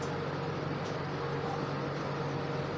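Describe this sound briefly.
Steady mechanical hum of a train standing at a station, with no words.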